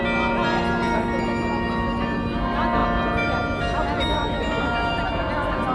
Prague, Czech Republic - zvonkohra / carillon
carillon during a ceremonial switching on of the christmas tree / zvonkohra počas slávnostného rozsvietenia vianočného stromu
26 November 2014, ~16:00